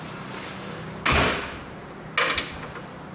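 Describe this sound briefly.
Clunks and clicks of an engine cooling fan and its viscous coupling being handled and fitted onto its mounting studs.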